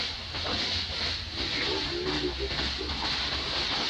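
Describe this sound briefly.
Scattered crackles and rustles of dry leaf litter as macaques shift about, over a steady high hiss, with a few short low calls.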